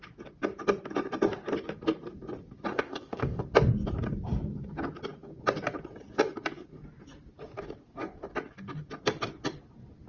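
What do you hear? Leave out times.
Hand assembly of a fiber-optic pedestal: irregular clicks, scrapes and knocks as metal brackets are handled and screwed onto the black plastic base with a hand screwdriver.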